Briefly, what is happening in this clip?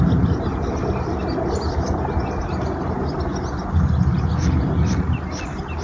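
Outdoor pond-side ambience.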